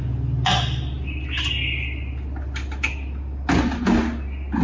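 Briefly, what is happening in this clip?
Hard plastic clacks and knocks as baby-bottle parts are handled in a plastic bottle sterilizer and set down on a stone countertop.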